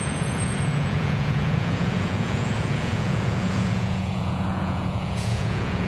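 STM city bus engine running as the bus drives past and pulls away, its low drone rising a little in pitch about three and a half seconds in, mixed with a passing car and street traffic noise.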